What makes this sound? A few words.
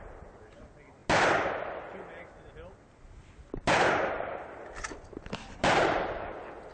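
shotgun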